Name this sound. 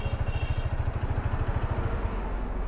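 motorcycle engine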